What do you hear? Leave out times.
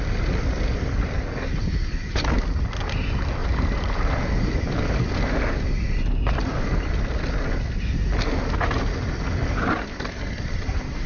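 Mountain bike ridden down a rough trail: wind rumbling steadily on the microphone, and the bike rattling and knocking again and again over bumps.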